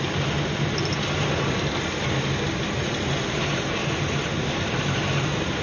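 Laser cutting machine running as it cuts furry fabric: a steady hum with a continuous hiss, unchanging throughout.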